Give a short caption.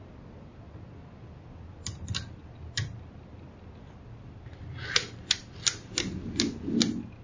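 Small magnetic balls clicking sharply together one at a time as they are snapped into place.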